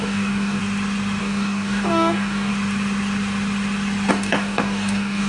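Cookware knocking against an electric hob as pans are moved: three sharp knocks about four to four and a half seconds in, and another near the end, over a steady low hum.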